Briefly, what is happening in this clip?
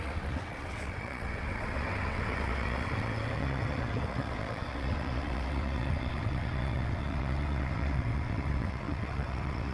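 International Harvester 5088 tractor's turbocharged six-cylinder diesel running steadily as the tractor drives and turns.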